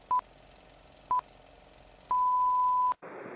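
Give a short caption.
Film-leader countdown beeps.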